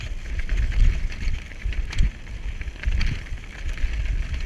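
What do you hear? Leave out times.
Mountain bike riding fast down a dirt trail, heard from a camera on the rider: wind rumbling on the microphone over the hiss of tyres on loose dirt and gravel.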